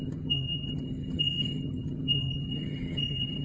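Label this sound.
lift beeper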